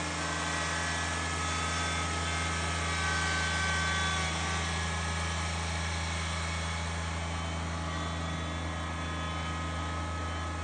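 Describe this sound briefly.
Kubota BX23S sub-compact tractor's three-cylinder diesel engine running steadily as it drives through snow.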